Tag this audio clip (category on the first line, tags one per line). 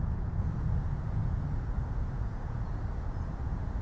Soundscapes > Nature
soundscape
natural-soundscape
raspberry-pi
phenological-recording
meadow
alice-holt-forest
nature
field-recording